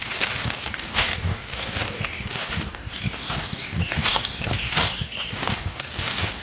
Limeira, Portugal - Walking along "Canada das Chicharras"